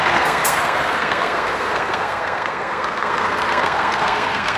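Lionel O gauge model train running along its track, a steady running noise of wheels and motor, heard close up from a camera riding on one of its cars.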